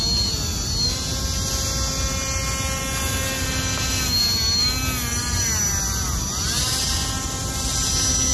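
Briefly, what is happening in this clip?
Radio-controlled model airboat's electric motor spinning its caged air propeller: a steady high whine that sags in pitch and picks back up several times as the throttle is eased and opened again.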